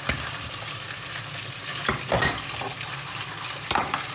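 Breaded chicken pockets deep-frying in oil, with a steady sizzle. Four sharp knocks sound over it: one early, two close together about halfway and one near the end.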